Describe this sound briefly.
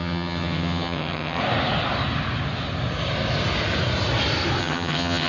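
Twin-engine jet airliner's engines on landing approach: a loud continuous jet roar with whining tones that fall in pitch as the aircraft passes. It changes abruptly a few times where separate clips are cut together.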